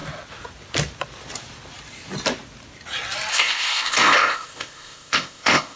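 Hard plastic toy tools, a toy drill and a toy hammer, tapping and knocking on a plastic toy garage playset: a series of sharp, irregular knocks, loudest about four seconds in and again near the end.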